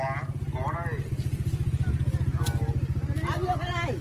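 A motorcycle engine running at low revs close by, a steady low throb that pulses rapidly, with people talking over it.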